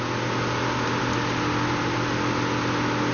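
Electric shop fan running steadily: an even rush of air with a low steady hum.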